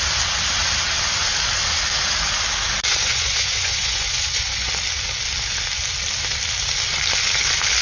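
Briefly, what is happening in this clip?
Beef sirloin sizzling in hot fat in a cast-iron skillet on a wood stove, a dense steady sizzle.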